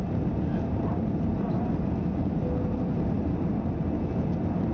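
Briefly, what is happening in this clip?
Airbus A320's two CFM56-5B turbofan engines at takeoff thrust, heard inside the cabin over the wing: a loud, steady roar through liftoff and the initial climb.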